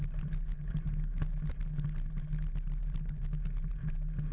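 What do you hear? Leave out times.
Ride noise from a camera fixed to a mountain bike's handlebar as it rolls downhill over dirt and gravel: a steady low rumble of wind and vibration, with a constant scatter of small knocks and rattles from the bike going over the rough ground.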